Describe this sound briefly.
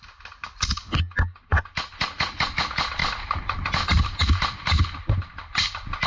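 Rifle fire in a firefight from AK-type assault rifles.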